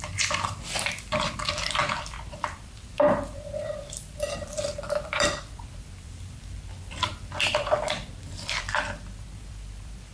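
Silicone spatula stirring and folding a runny, glittery slime mix in a glass bowl: irregular wet squelching and sticky clicking in bursts, with one sharp tap of the spatula about three seconds in.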